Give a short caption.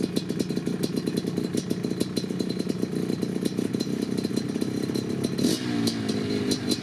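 Suzuki LT500R Quadzilla's 500 cc single-cylinder two-stroke engine, fitted with an FMF Fatty pipe and Powercore silencer, revving hard under load as the quad slides sideways, with the tyres spraying gravel.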